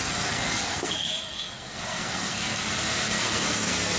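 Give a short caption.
Street traffic: a steady hum of vehicle engines going by.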